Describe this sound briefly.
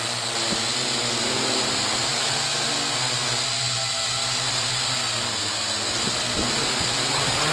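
Small toy quadcopter's motors and propellers whining steadily at close range, heard from the camera mounted on the craft. The pitch shifts several times as the throttle changes.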